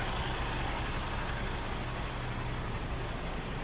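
Heavy diesel truck engine idling: a steady low hum under an even background noise.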